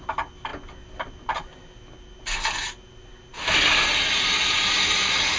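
A washing-machine supply valve's stem squeaking in a few short turns, then a short hiss and, from about three seconds in, a steady rush of water flowing through the valve into the supply line as it is opened fully.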